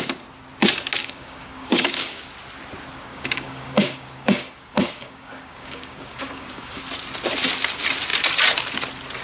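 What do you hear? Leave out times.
Wood being chopped or split with a blade.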